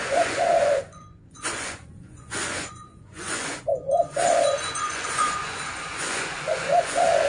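A dove cooing three times, about three seconds apart, each call two short notes and then a longer one, over a faint steady hiss.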